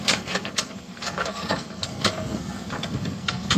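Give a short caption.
Mahindra EarthMaster VX backhoe loader's diesel engine running steadily while the backhoe digs.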